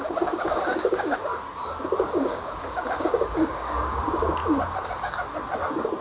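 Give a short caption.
Domestic pigeons cooing, faint and repeated over and over.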